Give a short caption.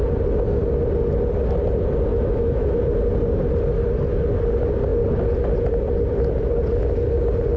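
Steady wind and road noise picked up by a camera on a road bike's handlebars at racing speed: a constant loud rumble with an unbroken mid-pitched hum from the tyres and frame.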